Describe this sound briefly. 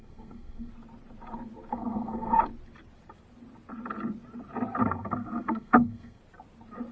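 Water slapping and sloshing against the hull of a small outrigger fishing boat in four irregular bursts, with a few sharp knocks, over a faint steady low hum.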